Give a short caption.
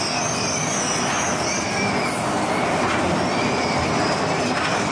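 Big Thunder Mountain Railroad mine-train roller coaster running on its track, a steady loud rumble of the train's wheels and cars.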